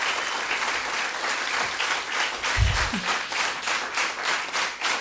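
Crowd applauding, the clapping falling into an even beat in the second half, with a low thump about two and a half seconds in.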